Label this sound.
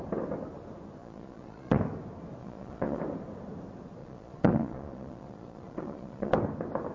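fireworks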